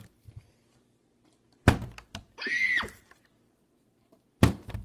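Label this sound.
water bottle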